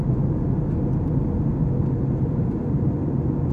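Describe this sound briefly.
Steady cabin noise inside an airliner in flight: the low, even rush of engines and airflow, with a faint steady tone above it.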